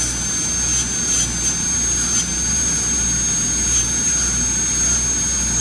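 High-speed dental handpiece running, a steady high-pitched whine over a hiss, as the bur cuts deeper into the isthmus of a Class II cavity preparation.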